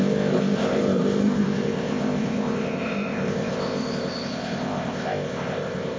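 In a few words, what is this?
vehicle engine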